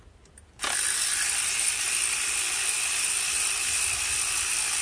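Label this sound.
ratchet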